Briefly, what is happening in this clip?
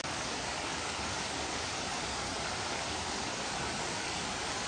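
Fukiware Falls, a wide, low waterfall.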